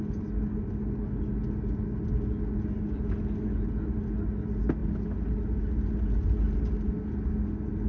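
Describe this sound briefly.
Steady cabin noise inside a Boeing 737 taxiing after landing.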